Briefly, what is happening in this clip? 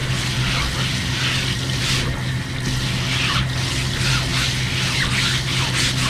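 Kitchen faucet spraying water into a stainless steel sink, with a sponge rinsed and wiped over a plastic cutting board.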